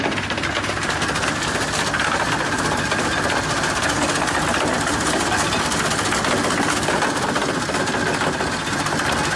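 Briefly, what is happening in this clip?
Soil screening machine running steadily, with stones and clods rattling over its mesh and star-roller screens and an engine running underneath.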